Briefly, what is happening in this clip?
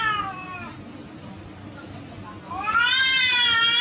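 Domestic cat yowling in a face-off with another cat.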